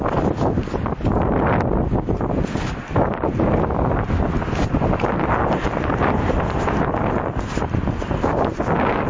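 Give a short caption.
Wind buffeting an outdoor phone microphone: a loud, rushing noise that swells and dips unevenly.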